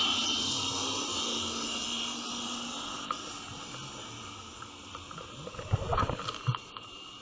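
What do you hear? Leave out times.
Underwater camera sound.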